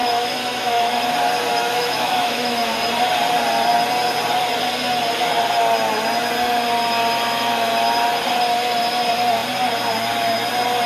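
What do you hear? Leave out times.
Bissell bagless upright vacuum cleaner running while pushed over carpet: a steady motor whine over rushing air, its pitch wavering slightly as it goes.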